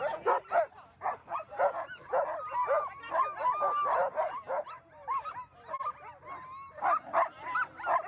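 Alaskan husky sled dogs in harness barking, yipping and whining all together, many voices overlapping, with some longer drawn-out whines: a team fired up and eager to run at the start of a race.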